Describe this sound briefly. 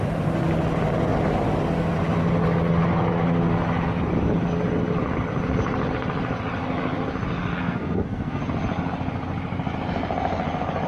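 A light helicopter flying overhead.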